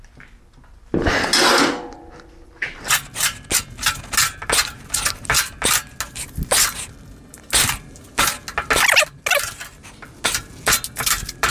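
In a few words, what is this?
steel plate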